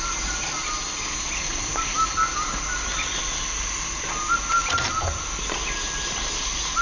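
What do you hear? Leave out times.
Tropical rainforest ambience at dusk: a steady high insect drone.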